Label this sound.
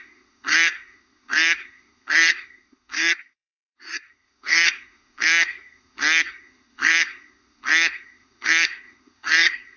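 duck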